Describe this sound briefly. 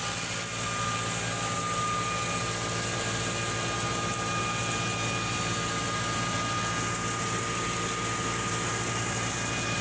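Fiat 640 tractor's diesel engine running steadily under load as it drives a wheat thresher, the engine and the thresher's drum sounding together as one continuous, even drone. The wheat being threshed is wet, which makes it heavy work for the engine.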